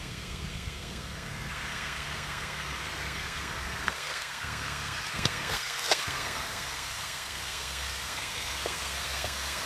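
Steady outdoor background noise, a low rumble under a hiss, with two short sharp clicks a little past halfway.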